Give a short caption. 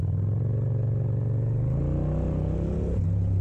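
Yamaha MT-07's parallel-twin engine and exhaust running under way at a fairly steady throttle, its pitch drifting slightly up and down.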